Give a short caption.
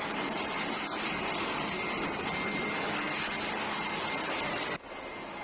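Handheld electric air blower running steadily with a high motor whine, blowing dust off a hospital ventilator cart.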